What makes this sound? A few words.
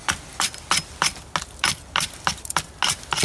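axe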